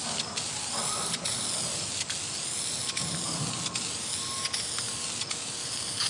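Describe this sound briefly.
Aerosol spray can of clear satin lacquer hissing as it sprays, in repeated bursts with short pauses.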